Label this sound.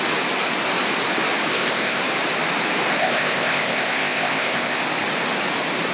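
creek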